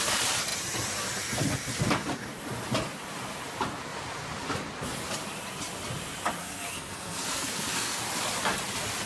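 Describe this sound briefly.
Automatic bottle filling and packing line machinery running: a steady hiss with frequent sharp clacks and knocks, and stretches of brighter hissing.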